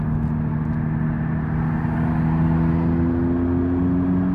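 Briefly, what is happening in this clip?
Mk5 VW GTI's turbocharged 2.0-litre four-cylinder engine running at light throttle, heard inside the cabin over road noise.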